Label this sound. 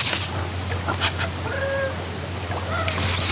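fish splashing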